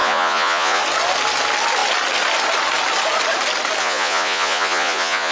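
Studio audience applauding and laughing in response to a stand-up punchline. The applause is loudest at first and slowly dies down.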